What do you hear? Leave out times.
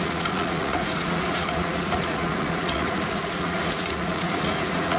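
Halved cherry tomatoes sizzling in olive oil in a non-stick frying pan while a spatula stirs them, with light scraping clicks of the spatula against the pan.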